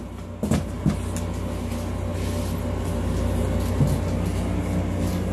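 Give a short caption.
A few light knocks as a rifle with its magazine fitted is laid down into its cardboard shipping box, over a steady low hum.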